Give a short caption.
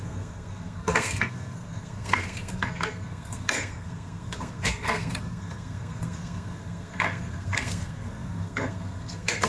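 Small kitchen knife cutting squid on a plastic cutting board.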